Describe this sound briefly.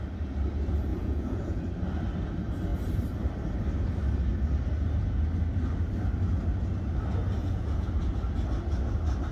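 Union Pacific freight train's cars rolling past, a steady low rumble with the wheels clacking over the rail joints. A few brief high wheel squeals cut in.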